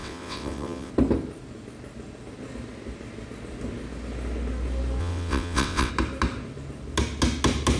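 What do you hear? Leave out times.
Metal hand tools and engine parts clinking and tapping together during moped engine assembly.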